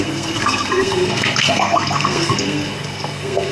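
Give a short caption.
Water sloshing and dripping in a steel bowl as a whole raw duck is lowered in and pushed under by hand, with small scattered splashes and light ticks.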